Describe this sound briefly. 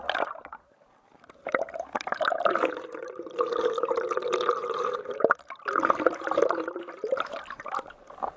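Shallow seawater sloshing and gurgling around an action camera that keeps dipping in and out of the surface, heard muffled through the camera's housing, with small splashes and clicks.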